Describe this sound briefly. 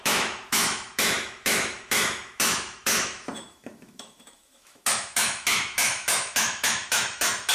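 Mini sledgehammer striking a steel chisel to break up a concrete floor, metal on metal.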